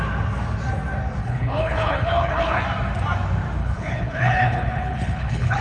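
Soccer players shouting and calling to one another in a large indoor hall, the loudest calls coming about one and a half seconds in and again near the end, over a steady low hum.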